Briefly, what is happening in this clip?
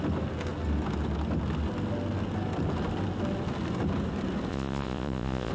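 Heavy rain drumming on a car's roof and windshield, heard from inside the cabin as a dense, steady patter of many small drop impacts, over the low rumble of the car moving along the waterlogged road.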